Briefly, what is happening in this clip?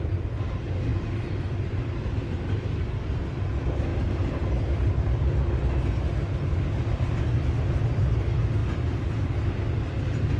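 Double-stack intermodal container well cars rolling past steadily on the mainline: a continuous rumble of steel wheels on rail.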